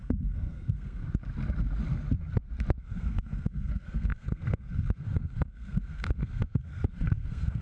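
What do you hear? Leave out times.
River rapids rushing around a canoe, with wind rumble on the microphone and frequent sharp splashes.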